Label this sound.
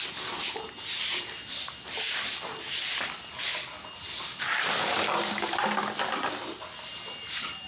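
broom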